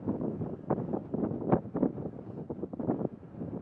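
Wind buffeting the microphone in irregular, uneven gusts.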